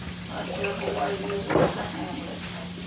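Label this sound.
kitchenware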